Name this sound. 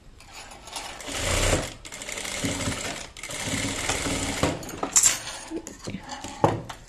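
sewing machine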